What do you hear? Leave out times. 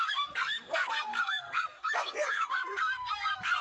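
A pack of dogs barking continuously in rapid, overlapping barks at a cornered tegu lizard.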